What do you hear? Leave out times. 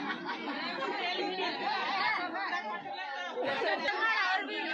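Many women's voices talking over one another in a lively crowd chatter, with no single voice standing out.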